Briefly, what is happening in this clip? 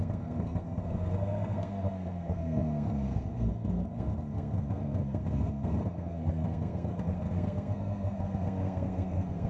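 Arctic Cat Jag 440 snowmobile's two-stroke twin engine running under way, its pitch dropping and climbing back several times as the throttle is eased off and opened again.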